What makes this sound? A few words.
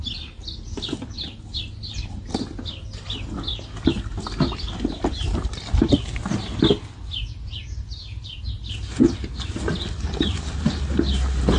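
birds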